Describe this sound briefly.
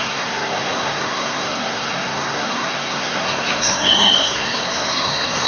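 Small songbirds singing in several short phrases of high chirps and fast trills, over the steady rush of a flowing stream.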